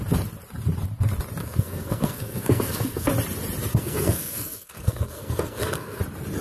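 Cardboard donut box being handled, its lid folded back and pressed flat: irregular taps, scrapes and rustles of stiff paperboard.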